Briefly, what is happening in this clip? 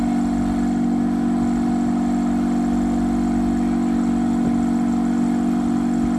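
A standing Blackpool Balloon double-deck tram's on-board machinery running with a loud, steady hum of several fixed pitches.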